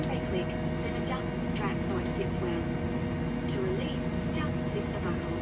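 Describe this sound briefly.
Jet airliner cabin noise during taxi: a steady drone of engines and air conditioning with constant hum tones, and indistinct voices talking over it.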